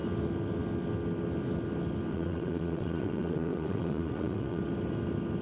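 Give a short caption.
Yamaha R15 V3's 155 cc single-cylinder engine under way at a steady speed, over a rush of wind and road noise.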